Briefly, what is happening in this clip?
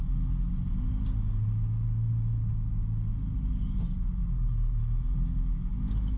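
Truck engine running while driving.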